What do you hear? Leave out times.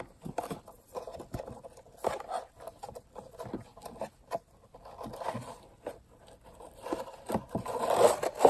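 Ribbon being tied into a bow around a cardstock box.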